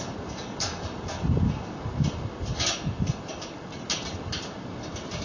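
A dog climbing a galvanised wire-mesh gate: irregular clicks and rattles as her claws catch on the metal wire, with a few dull thumps about one and a half to three and a half seconds in.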